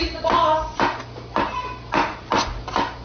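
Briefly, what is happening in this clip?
Chef's knife chopping green bell pepper on a plastic cutting board, each stroke a sharp knock of the blade on the board.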